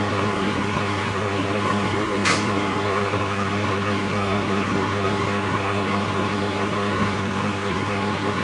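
Steady electrical hum of a running kitchen appliance, with one sharp click about two seconds in.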